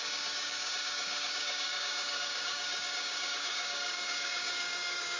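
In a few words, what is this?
cordless drill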